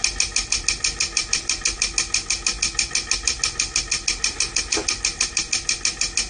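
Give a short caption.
Miniature model air compressor running.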